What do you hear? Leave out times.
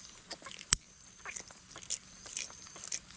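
Short rustles and clicks of a caught fish being handled and unhooked with metal fishing pliers over dry palm fronds.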